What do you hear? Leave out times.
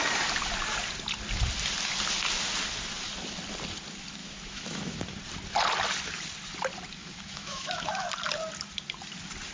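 Shallow muddy pond water splashing and sloshing in several bursts, with grass rustling, as a hand reaches into the water at the bank.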